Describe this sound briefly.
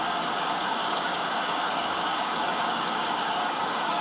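Steady engine and road noise of a police patrol car idling at the roadside, picked up by a body camera's microphone.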